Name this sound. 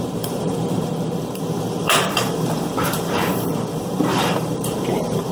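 scissors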